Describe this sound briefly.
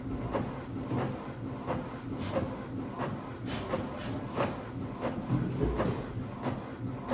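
Printer printing a colour page.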